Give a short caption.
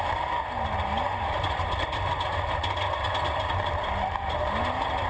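Off-road race vehicle's engine running hard, heard from inside the caged cockpit over a steady din of road and wind noise. The engine note rises and falls repeatedly as the driver works the throttle.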